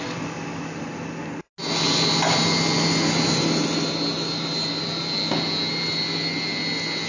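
Bok choy and mushrooms sizzling in a hot pan while a wooden spatula stirs them, with two light spatula knocks against the pan, over a steady low hum.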